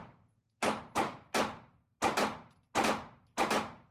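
Glock 43X 9mm pistol firing about ten quick shots, many in rapid pairs, each ringing briefly off the walls of an indoor range.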